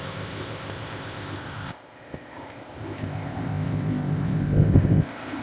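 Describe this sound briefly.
Mahindra Thar's engine revving, rising and falling in pitch, as the SUV ploughs through deep mud in four-wheel drive.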